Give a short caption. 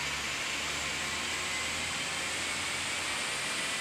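Audi A4 TDI being run on a rolling-road dyno: the engine, the spinning rollers and the cooling fan make a loud, steady rush with a faint whine.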